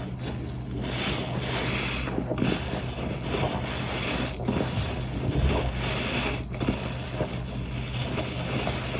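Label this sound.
sponge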